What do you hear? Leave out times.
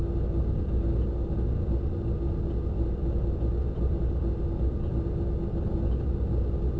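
Race car engine idling, heard from inside the cockpit.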